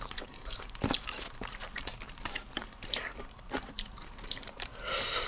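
Close-miked eating of cooked shellfish: wet chewing, lip smacks and sharp little clicks as the meat is bitten and the shells are handled. A denser crackle comes near the end, as a shell is broken apart.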